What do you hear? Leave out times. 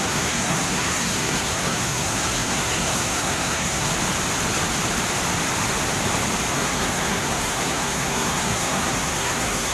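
Water rushing over a concrete canal spillway into churning whitewater.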